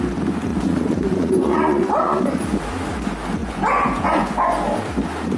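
German Shepherd moving about on a bed and nosing at a person lying face down, with bedding rustle and paw thumps. There are short whines twice, about one and a half seconds in and again about four seconds in.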